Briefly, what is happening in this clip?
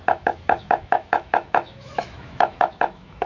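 Cleaver chopping dried red chillies on a round wooden chopping board. A few scattered strikes come first.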